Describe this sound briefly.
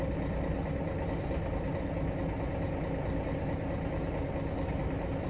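Engine and running noise of a MAN NG313 articulated city bus heard from inside the passenger cabin, a steady low hum.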